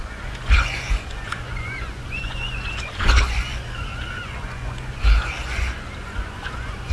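Small waves slapping against a GoPro 3's waterproof housing at the water's surface, a splash with a low thud about every two seconds. Between the splashes, many distant voices shout and call from the crowded beach.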